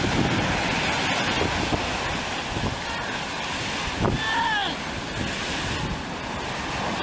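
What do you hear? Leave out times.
Heavy storm surf breaking and rushing up the beach, with strong wind buffeting the microphone throughout.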